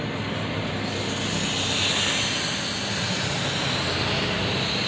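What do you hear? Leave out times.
Metal lathe running with a long steel shaft spinning in its chuck, a steady low hum.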